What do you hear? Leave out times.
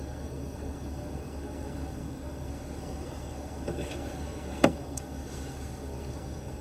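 Car driving, heard from inside the cabin: a steady low engine and road hum.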